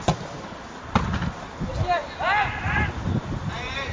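Two sharp thuds of a football being kicked, a little under a second apart, followed by players shouting to each other on the pitch.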